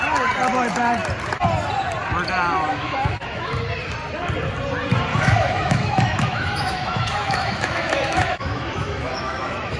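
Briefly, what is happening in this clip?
A basketball dribbling and bouncing on a hardwood gym floor, with voices calling out throughout in an echoing hall.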